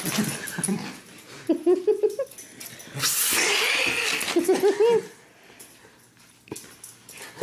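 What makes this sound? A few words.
dog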